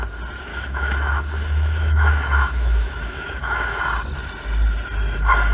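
Coloured pencil scratching on paper as it traces a spiral, in soft repeated strokes about once a second, over a low rumble.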